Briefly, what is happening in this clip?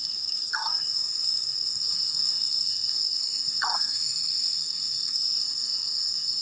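Night insects, crickets among them, chirring in a steady high chorus.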